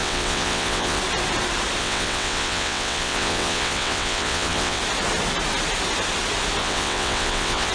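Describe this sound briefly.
Water pouring over a low dam spillway: a steady, unbroken rush of falling water.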